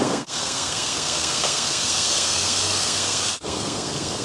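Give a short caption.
Thunderstorm: steady rain hiss.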